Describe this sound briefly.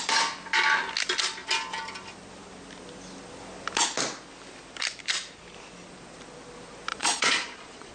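KWC Taurus PT24/7 spring airsoft pistol being shot repeatedly.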